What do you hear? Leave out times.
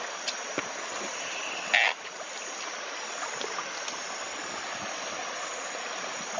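River current rushing steadily.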